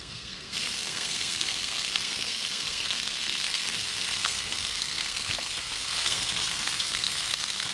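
Melted garlic butter poured over split lobster halves on a hot disposable barbecue, sizzling loudly. The sizzle starts suddenly about half a second in and then holds steady.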